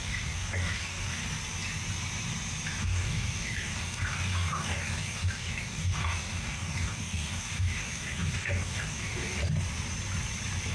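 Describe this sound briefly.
Water running steadily from a bathroom tap into a plastic basin, with small splashes and wet sloshing as hands wash a chihuahua standing in it.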